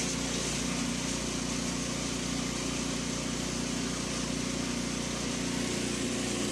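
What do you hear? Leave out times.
Modified agarwood wood-grinding machine running steadily with a constant mechanical drone.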